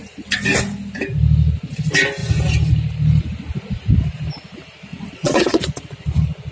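Pieces of cut raw murrel fish dropped by hand into a stainless steel pot, with a few separate wet knocks and clinks against the metal.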